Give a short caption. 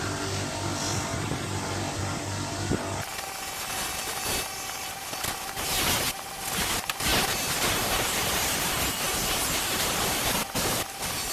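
Bench grinder running with its motor humming while the steel blade of a draw knife is held against the spinning abrasive wheel.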